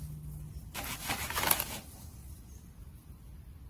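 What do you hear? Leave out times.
Dry branches and birch wood rustling and crackling as they are handled and broken on a forest floor, in several bursts, over a low steady hum.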